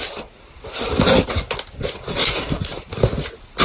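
Hands moving a cardboard box flap and rustling the crumpled newspaper packed inside, in short, soft scrapes and crinkles with brief pauses between them.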